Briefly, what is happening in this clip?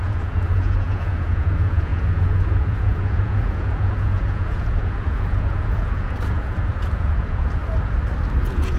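Outdoor park ambience: a steady low rumble with faint voices of people in the distance.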